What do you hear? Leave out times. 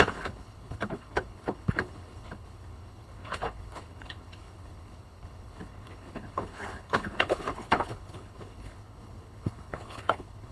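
Bamboo poles knocking and clattering as they are handled, tapped and stacked into place, in irregular single knocks and short clusters of several.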